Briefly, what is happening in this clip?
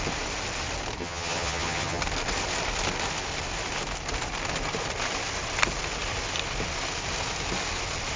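Heavy rain on a car's roof and windshield heard from inside the cabin, mixed with the hiss of tyres on a wet road, steady throughout.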